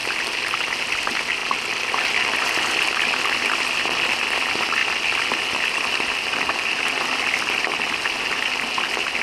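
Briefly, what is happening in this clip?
Chicken pieces deep-frying in hot oil: a steady, dense sizzle and crackle of bubbling oil.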